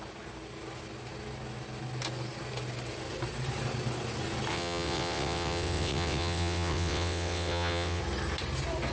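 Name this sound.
engine rumble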